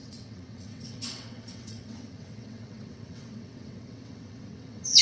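African grey parrot giving one short, loud call that falls steeply in pitch, near the end, over a steady low background hum and a few faint clicks.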